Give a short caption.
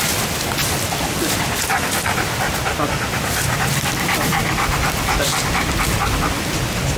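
A dog panting while it eats.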